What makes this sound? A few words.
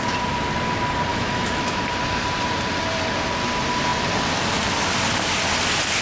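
street traffic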